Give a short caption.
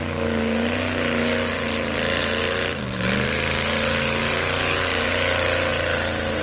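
Lifted Ford pickup mud truck's engine running hard and revving as it churns through deep mud.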